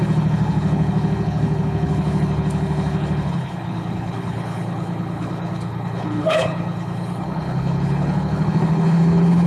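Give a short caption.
A 1989 Pierce Arrow fire truck's Detroit Diesel 6V92TA two-stroke V6 diesel running.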